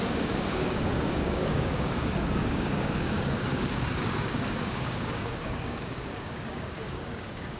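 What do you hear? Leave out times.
Hess Swisstrolley 5 trolleybuses passing on wet cobblestones.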